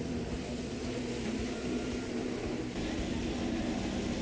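Steady machine hum with a low rumble underneath.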